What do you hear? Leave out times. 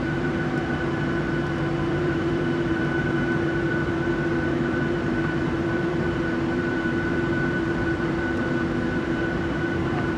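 Airliner's turbofan engines running at taxi power, heard inside the cabin as the plane rolls slowly along the taxiway: a steady drone with fixed whining tones.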